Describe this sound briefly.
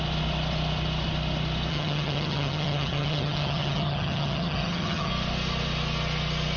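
Portable swing-blade sawmill's petrol engine running steadily at working speed as its circular blade saws along a walnut log.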